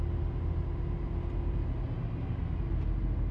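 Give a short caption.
Diesel engine running steadily, a low even drone.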